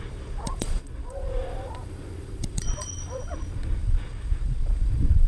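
Hunting dogs baying at a wild boar in the sugarcane, a few drawn-out pitched calls over a steady low rumble. A sharp click comes about a second in, and a short metallic ping near three seconds in.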